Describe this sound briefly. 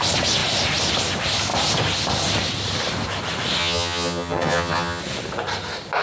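A cloth duster rubbing chalk off a chalkboard in repeated back-and-forth wiping strokes.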